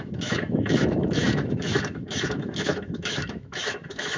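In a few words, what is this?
ratchet wrench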